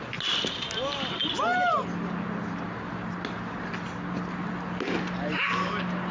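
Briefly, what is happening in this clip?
Ballfield chatter: voices calling out in long drawn-out shouts, with two sharp pops.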